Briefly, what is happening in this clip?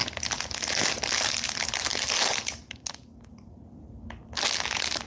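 Crinkly plastic wrapper of a packaged cream puff being handled and held up, crackling in two spells.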